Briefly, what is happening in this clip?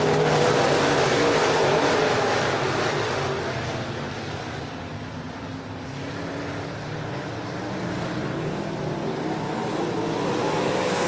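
Topless dirt modified race cars racing, their engines revving up and down in pitch through the turns.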